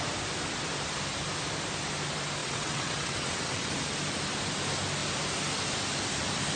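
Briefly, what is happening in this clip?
High-pressure water spraying from a self-serve car wash wand onto a car's body: a steady, loud hiss with a low hum underneath.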